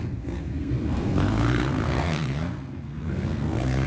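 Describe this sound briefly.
A full start gate of 450-class motocross bikes revving hard together and launching off the line, many engine notes piled on top of each other.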